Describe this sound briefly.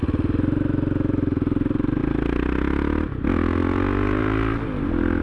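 KTM LC4 640 supermoto's single-cylinder four-stroke engine accelerating from low revs, its pitch rising through the gears.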